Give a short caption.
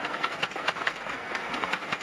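Passenger train running.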